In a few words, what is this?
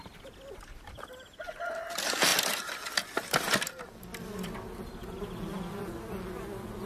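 firewood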